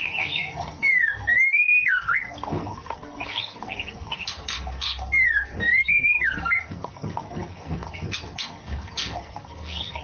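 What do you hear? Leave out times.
White-rumped shama (murai batu) calling.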